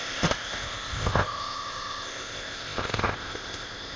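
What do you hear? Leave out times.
Steady turbine whine from the Airbus A350-900's engines during pushback.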